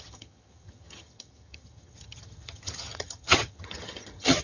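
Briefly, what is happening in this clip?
Glossy slime being squished and stretched by hand, making irregular sticky clicks, pops and crackles.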